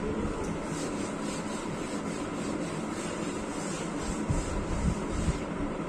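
Cloth duster wiping chalk off a chalkboard in quick back-and-forth strokes, about four a second, starting about half a second in and stopping near the end, over a steady background hiss.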